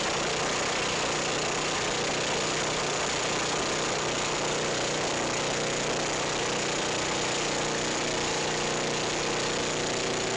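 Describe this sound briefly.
Motor of a Philippine outrigger boat (bangka) running steadily under way, loud and unchanging, with a steady hum under a dense hiss.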